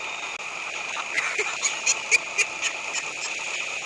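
Steady wind rush and hiss on the slingshot ride capsule's onboard camera, with five or six short sharp sounds in quick succession about one and a half to three seconds in.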